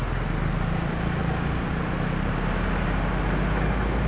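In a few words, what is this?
road traffic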